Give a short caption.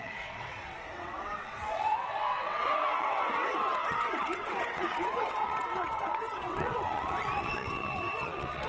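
Many voices shouting and cheering over one another, celebrating a goal just scored.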